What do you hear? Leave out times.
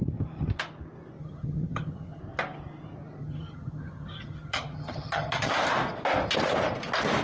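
Footsteps on loose corrugated metal sheeting over a railway bridge's wooden sleepers: irregular clanks and thuds.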